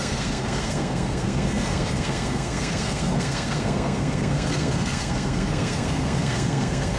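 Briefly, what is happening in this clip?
Passenger train running along the line, heard from inside a coach at the window: a steady, even noise of the wheels on the rails.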